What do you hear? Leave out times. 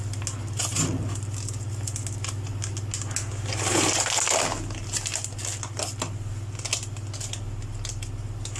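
Chocolate chips being scattered by hand over cake batter in a parchment-lined pan: light scattered ticks and soft paper rustling.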